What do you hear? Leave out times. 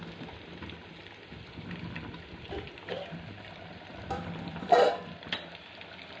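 Pieces of pomfret shallow-frying in hot oil in a wok, a steady crackling sizzle.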